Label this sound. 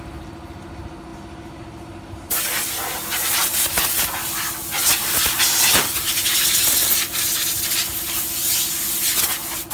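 air blow gun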